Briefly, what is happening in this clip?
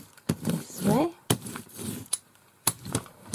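Small hand brayer rolled through wet peach acrylic paint on a palette and over fabric, with many short scattered clicks.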